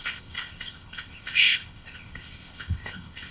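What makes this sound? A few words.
bittern chicks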